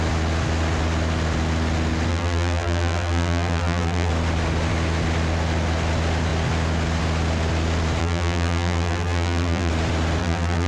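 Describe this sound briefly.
180 hp Cessna 172's engine and propeller holding a steady drone in flight, with airflow rushing over a microphone mounted outside on the wing strut.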